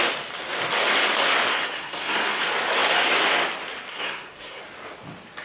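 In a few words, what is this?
plastic bag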